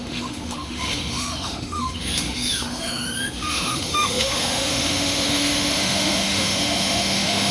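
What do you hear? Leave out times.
Rhodesian Ridgeback puppies whimpering and yipping with short, rising and falling cries.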